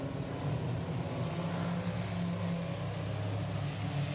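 Engines of a pack of junk-class stock cars racing around a dirt oval, running steadily together as one continuous drone.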